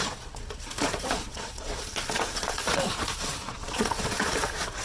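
Kraft-paper mailer envelope rustling and crinkling as it is handled and opened, in an irregular string of short crackles.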